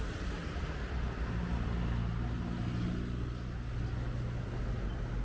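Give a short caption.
Road traffic: cars and pickup trucks driving past through a crossroads, engines running under a steady rumble of tyre and traffic noise.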